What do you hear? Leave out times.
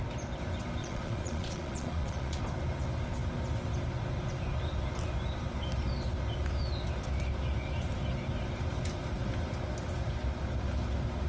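Combustion fan of a Char-Griller 980 gravity-fed charcoal smoker running steadily as the grill heats toward its 400-degree set point: a hum over a low rumble.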